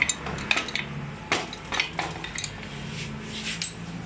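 Metal hand tools and parts clinking and knocking against one another on a workbench: a string of sharp clinks at irregular intervals.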